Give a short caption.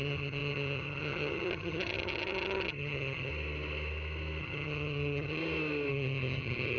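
YCF 125cc four-stroke single-cylinder pit bike engine at full race pace, heard from on board.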